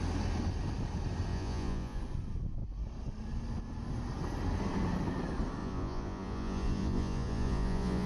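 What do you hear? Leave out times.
Caterpillar D7R crawler bulldozer's diesel engine running steadily.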